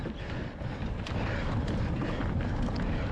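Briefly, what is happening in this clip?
Cross-country mountain bike ridden at speed: wind rumbling on the microphone and tyres rolling over dirt and gravel, with frequent clicks and knocks from the bike rattling over rough ground.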